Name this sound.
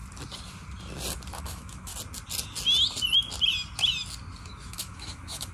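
birds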